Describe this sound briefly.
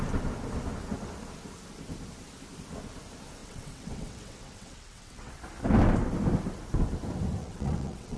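Thunderstorm with steady rain and rolling thunder.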